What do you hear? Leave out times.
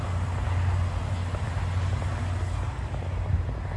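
Steady low drone of a running engine, unchanging in pitch and level.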